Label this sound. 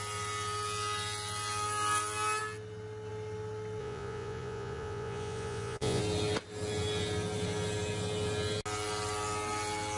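router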